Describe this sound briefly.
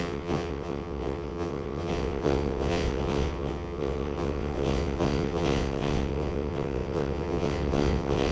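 Kawasaki R188 subway train pulling into an elevated station.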